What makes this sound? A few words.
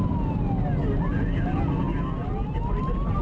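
siren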